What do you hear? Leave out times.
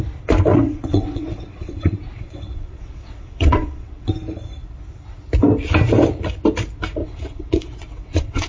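Chopped vegetable pieces dropping into and being shifted around a Cosori air fryer basket: irregular light taps, knocks and clinks, a few at a time.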